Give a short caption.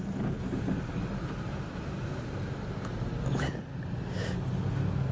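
Car engine heard from inside the cabin as the car pulls away and gathers speed, its low hum growing steadily louder.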